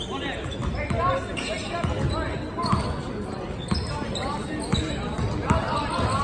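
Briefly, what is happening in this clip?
Basketball bouncing on a hardwood gym floor during play, with indistinct voices echoing in the large gym.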